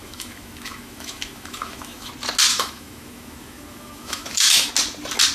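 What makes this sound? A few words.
clicker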